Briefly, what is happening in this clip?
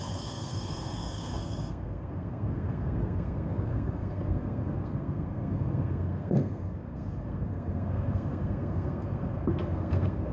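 A lever espresso machine hissing loudly.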